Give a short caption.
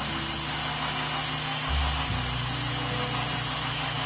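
Belt grinder running with a steel knife blade pressed against the abrasive belt over its contact wheel, hollow-grinding the blade: a steady grinding hiss.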